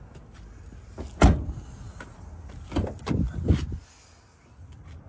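Doors of a 2015 Ram 2500 pickup: one loud bang about a second in as the rear door is shut, then a cluster of clunks and clicks between two and a half and three and a half seconds in as the driver's door is unlatched and opened.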